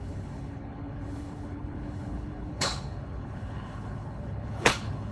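Two sharp cracks of golf clubs striking balls off driving-range mats, about two seconds apart, the second louder, over a steady low rumble of wind.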